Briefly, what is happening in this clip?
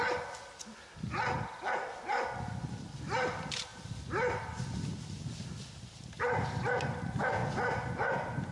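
Plott hound barking at a wild boar, holding it at bay. The barks come in quick runs.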